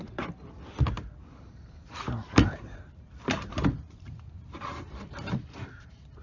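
Plastic kayak hull knocking and scraping as it is hauled out of the water onto the island bank: a string of irregular knocks and scuffs, the loudest about two seconds in.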